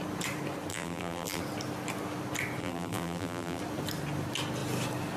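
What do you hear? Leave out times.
Close-up eating sounds.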